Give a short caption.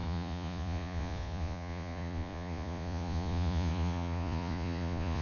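Gusty wind with a rain shower.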